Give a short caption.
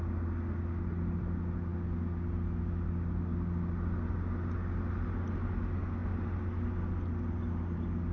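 Nissan Note e-Power car driving, a steady low drone of tyres and drivetrain with a faint hum.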